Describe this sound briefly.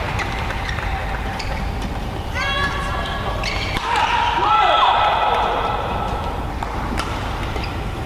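Badminton rallies in an indoor hall: sharp racket-on-shuttlecock hits under loud, continuous shouting and cheering voices, with drawn-out calls that swell as points are won.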